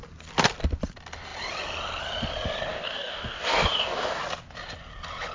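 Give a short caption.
A 1/16-scale brushless RC truck driving on rough asphalt.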